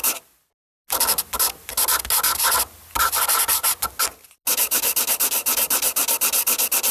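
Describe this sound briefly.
Marker pen scribbling.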